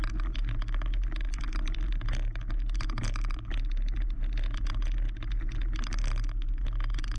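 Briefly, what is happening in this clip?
Mountain bike rolling over a gravel trail: a loud, steady low rumble with a dense, irregular crackle of tyres on loose stones and rattling from the bike.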